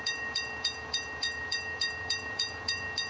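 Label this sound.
crossing bell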